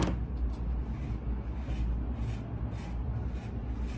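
A small sponge rubbing over the inside wall of a freshly formed clay bowl, in soft, irregular scrubbing strokes. A single sharp click comes right at the start, as the silicone rib is put down.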